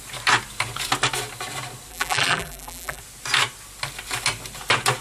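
Scattered clicks, taps and short scrapes as an electric heater's circuit board is handled and settled in its plastic housing by hand, the loudest a little over two seconds in.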